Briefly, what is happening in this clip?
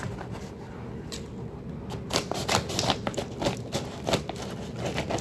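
Yellow paper mailer envelope crinkling and rustling as it is handled, in quick irregular crackles.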